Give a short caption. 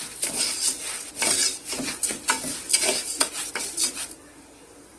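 A metal spoon stirring split moong dal frying in ghee in a pressure cooker pot, with frequent scrapes and clinks against the pot over a light sizzle.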